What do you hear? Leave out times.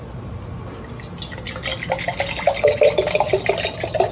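Juice poured from a plastic jug into a glass mason jar.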